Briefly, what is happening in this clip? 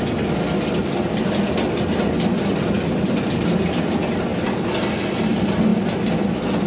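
Heavy-duty single-shaft shredder of a cable granulator line running, its toothed rotor chewing scrap optical fibre cable against the fixed comb knives. A steady, loud machine drone with dense rattling of material being cut.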